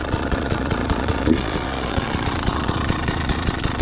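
Husqvarna TE 300 Pro two-stroke enduro engine idling steadily, with a fast regular pulse.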